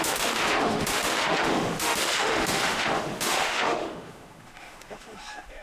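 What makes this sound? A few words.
shotgun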